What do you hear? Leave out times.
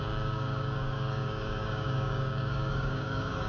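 Gas-powered string trimmer running steadily at high speed, its line cutting grass along a bed edge. A riding mower's engine hums underneath.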